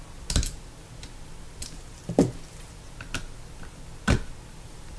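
A handful of sharp, unevenly spaced clicks and taps as a hand tool works against the bail arm of a Shimano Baitrunner 6500 spinning reel during disassembly. The loudest tap comes a little after four seconds in.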